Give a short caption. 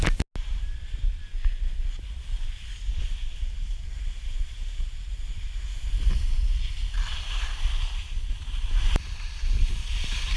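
Wind buffeting the microphone of a camera worn by a skier heading downhill: a steady low rumble with a light hiss.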